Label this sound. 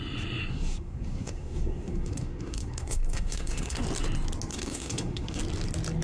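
card pack wrapper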